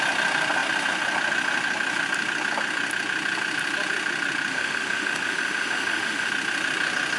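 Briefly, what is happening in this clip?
Fire-service vehicles driving past on a forest dirt track.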